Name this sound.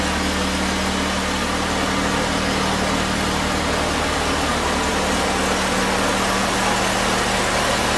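lawn tractor engine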